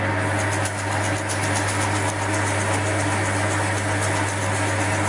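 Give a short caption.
Small Chinese bench metal lathe running steadily, its motor giving a steady low hum.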